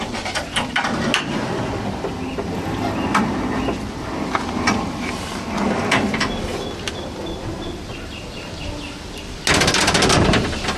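Box truck's spring-assisted plywood ramp gate being lifted by hand, its ungreased springs, cable tensioners and cables creaking with scattered clicks and knocks as it swings up. About nine and a half seconds in it shuts against the rear door frame with a loud, rapid rattling clatter.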